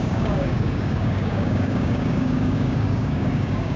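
Low, steady rumble of a minibus engine passing on a nearby road, with indistinct voices underneath.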